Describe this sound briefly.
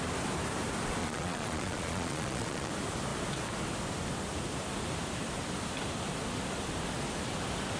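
Mountain creek rushing in white water over rocks: a loud, steady rush of water with no letup.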